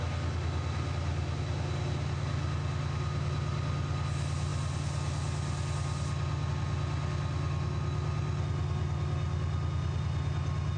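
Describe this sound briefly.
Class 68 diesel locomotive's Caterpillar V16 engine running at a steady, loud, low hum, heard from aboard the train along with the train's running noise.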